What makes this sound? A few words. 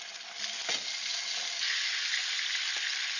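frying meat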